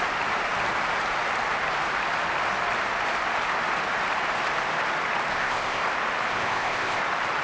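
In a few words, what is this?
audience applause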